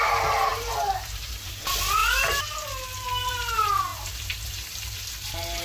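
A cat meowing three times; the last is the longest, a drawn-out call that falls in pitch.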